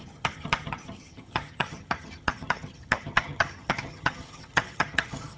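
Chalk writing on a blackboard: an irregular run of short taps and scrapes as a word is written out.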